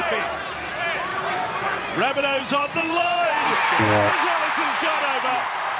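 Television match commentary over a stadium crowd from a rugby league broadcast. The crowd noise swells for a second or two past the middle.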